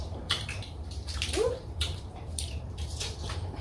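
Close-up seafood eating: crab and shrimp shells being picked and cracked by hand, and lips sucking and smacking on the meat, heard as a string of short wet clicks and crackles.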